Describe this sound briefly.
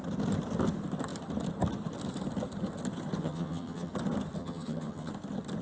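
Kayak bow pushing through thin skim ice: a continuous dense crackling and tinkling of ice plates breaking and scraping along the hull.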